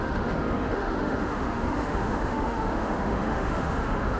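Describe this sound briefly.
Steady city street traffic noise heard from a moving bicycle.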